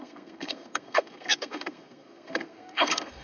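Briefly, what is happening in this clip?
Bench vise being worked to crush a 1-gauge copper cable lug onto battery cable: irregular metal clicks and knocks from the vise and the lug.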